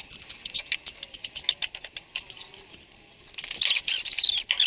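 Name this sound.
spade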